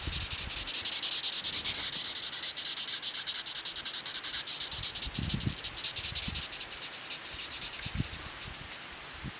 Sound of a cerambycidae bug (insect) São Sebastião da Grama - SP, Brasil - Sound of a cerambycidae bug (insect)
The cerabycidae is a insect who cut green and fresh branches in the top of trees to use it wood as food for it larvae.
São Paulo, Região Sudeste, Brasil, 22 February 2022